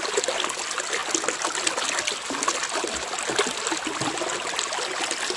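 Shallow stream water trickling over river stones, a steady splashing hiss that cuts off abruptly near the end.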